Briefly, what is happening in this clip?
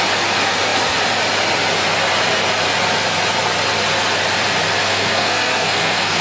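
A Numatic Henry cylinder vacuum cleaner running steadily: a constant rush of air through the hose over a low, even motor hum.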